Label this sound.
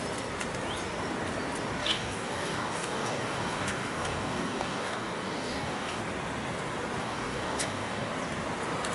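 songbird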